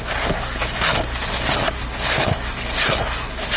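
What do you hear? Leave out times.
Cardboard trading cards, 1991 Donruss baseball cards, slid one at a time from the front of a held stack to the back.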